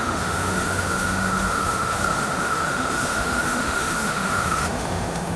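Garden hose spray nozzle spraying water over a fishing rod and reel, rinsing soap off: a steady hiss of spray with a thin steady whine alongside, both easing off about four and a half seconds in.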